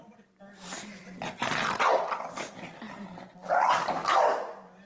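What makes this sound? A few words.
dog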